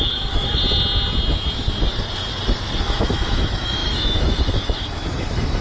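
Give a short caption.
A large pack of motorcycles running together at riding speed, a dense engine drone with heavy low rumble.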